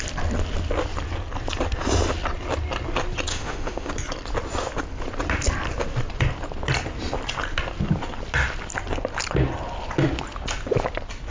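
Two people eating chow mein noodles with forks: slurping and chewing, with many irregular sharp clicks, likely forks against the plates.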